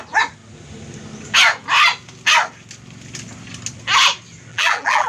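A dog barking: about eight short, sharp barks in three quick clusters.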